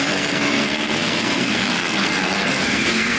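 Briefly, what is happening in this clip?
Motocross motorcycles racing: engines revving up and down over and over as the riders accelerate, shift and back off, loud and continuous.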